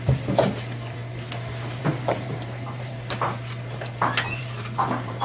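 Scattered light clicks and knocks of hands handling an ostrich egg, elastic band and craft tools on a table, about one every second, over a steady low hum.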